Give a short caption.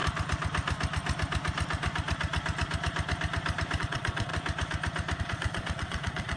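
Two-wheel walking tractor's single-cylinder diesel engine running steadily under plough load, with an even rapid beat, growing gradually fainter as it moves away.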